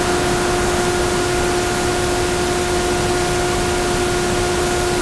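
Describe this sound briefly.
A faint, steady electrical hum with a couple of higher overtones over a soft hiss.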